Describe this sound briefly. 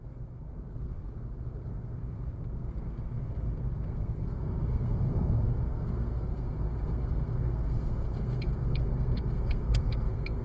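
Car engine and road rumble heard from inside the cabin as the car pulls away slowly and drives along a lane.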